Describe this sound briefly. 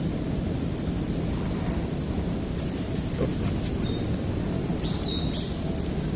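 Insects, crickets, trilling in one unbroken high-pitched drone.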